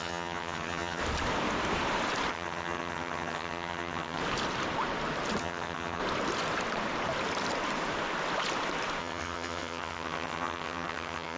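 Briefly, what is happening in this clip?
Sea water lapping and splashing around a paddled sea kayak.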